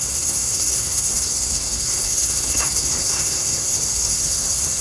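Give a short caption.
Steady high-pitched insect chorus.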